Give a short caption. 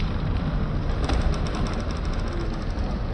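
Outdoor harbour ambience with a steady low rumble like wind buffeting the microphone.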